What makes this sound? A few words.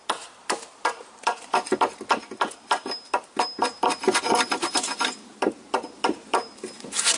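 axe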